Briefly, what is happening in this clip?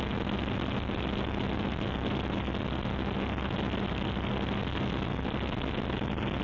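Cabin noise of a Britten-Norman Islander's two propeller engines: a loud, steady drone on landing approach.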